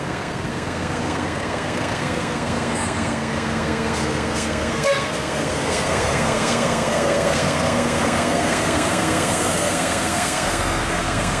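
Hino 500 FL tronton truck's diesel engine running as it pulls slowly through a bend, over steady road-traffic noise. A short horn toot about four and a half seconds in.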